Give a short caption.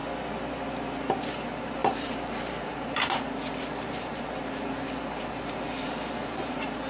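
A kitchen knife chopping greens on a wooden cutting board.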